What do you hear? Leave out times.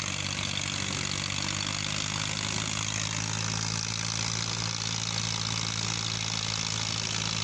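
Farm tractor's diesel engine running continuously under load as a rear wheel digs into soft ploughed soil.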